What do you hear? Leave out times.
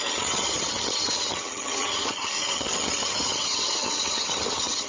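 A hand-held turning tool scraping and cutting the inside of a wooden bowl spinning on a lathe, a rough scraping hiss that comes and goes.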